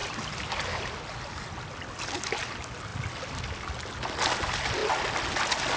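Sea water splashing and lapping around snorkellers wading in the shallows, with small crisp splashes throughout that get louder about four and a half seconds in as one of them ducks under the surface.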